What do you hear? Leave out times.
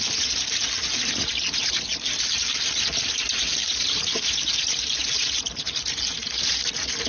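Dense, continuous high-pitched chittering of many bats, a steady mass of tiny rapid squeaks and clicks with no let-up.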